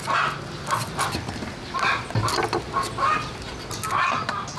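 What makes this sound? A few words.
pouring water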